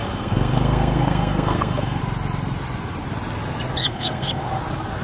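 A distant motor vehicle's engine hums, swelling and then fading over the first couple of seconds. About four seconds in come three quick high-pitched chirps.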